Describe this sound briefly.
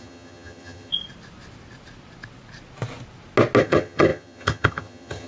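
A pencil picking at pigment in a small plastic compact and tapping against it and the tabletop: a few faint ticks.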